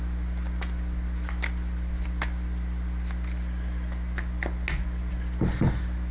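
A deck of tarot cards shuffled by hand: irregular sharp clicks of the cards, about one or two a second, ending in a louder snap. A low steady hum runs underneath.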